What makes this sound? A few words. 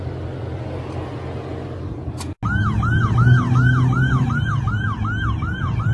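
police siren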